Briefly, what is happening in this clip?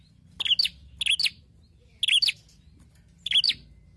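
Caged prenjak songbird calling.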